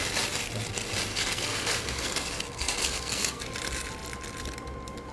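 Plastic piping bag crinkling and rustling as it is handled and filled with cherry jam, the crackle dropping away briefly about four and a half seconds in.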